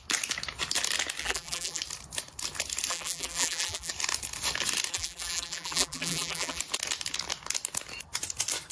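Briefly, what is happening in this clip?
Close-miked crinkling and rustling of paper and clear plastic photocard sleeves being handled and folded, with many small sharp clicks and crackles.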